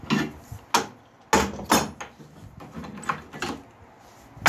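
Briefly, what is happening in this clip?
Steel plates being handled on a workbench: irregular clanks and clinks of sheet metal knocked against metal and shifted.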